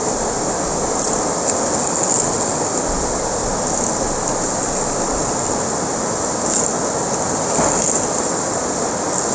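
Steady hiss of room and recording noise, with a few faint clicks and scrapes of small plastic toy cars being pressed and pushed by hand on a tiled floor.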